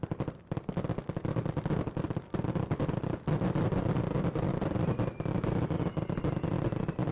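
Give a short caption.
A fireworks display firing a dense barrage of rapid bangs and crackles.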